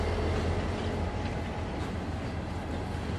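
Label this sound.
freight train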